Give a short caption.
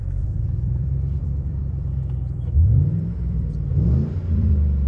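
Old V8 engine idling steadily.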